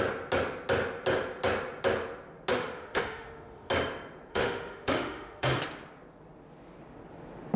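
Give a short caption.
Hammer striking a steel chisel wedged beside an office-chair caster's stem to knock the broken caster out of the plastic base.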